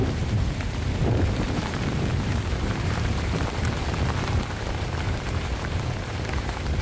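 Heavy typhoon rain falling steadily on flooded rice paddies, with a few sharper drop hits and a low rumble underneath.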